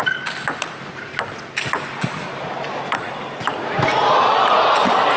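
Table tennis rally: the ball clicks sharply off the rackets and table in quick, irregular hits. Near the end, after the last hit, the crowd rises into cheers as the point is won.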